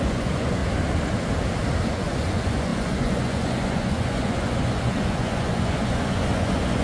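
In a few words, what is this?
stream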